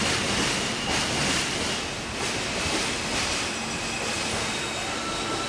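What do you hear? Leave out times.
R160A-2 subway train arriving at the platform: its wheels clatter over the rail joints and squeal briefly, getting louder as the cars draw up alongside.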